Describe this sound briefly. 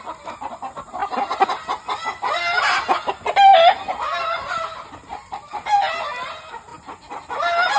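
A flock of chickens, roosters among them, clucking and calling in complaint.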